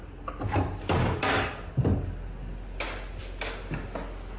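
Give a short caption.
A wooden door being handled and opened by its metal handle: a few sharp knocks and clicks.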